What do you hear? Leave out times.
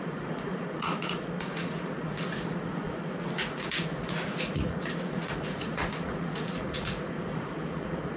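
Scattered, irregular clicks and knocks of metal camera gear being handled: a tripod and video head moved and fitted with quick-release mounts. A steady low hum runs underneath.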